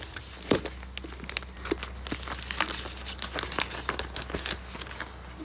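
Clear plastic binder page crinkling and rustling as it is worked onto the metal rings of a ring binder, with scattered small clicks and one sharp click a little under a second in.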